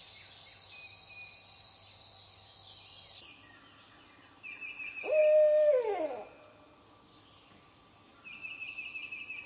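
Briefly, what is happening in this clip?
Barred owl hooting.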